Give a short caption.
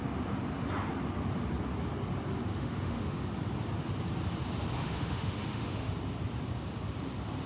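Car wash tunnel dryer blowers running, a loud steady rush of air that turns hissier a few times.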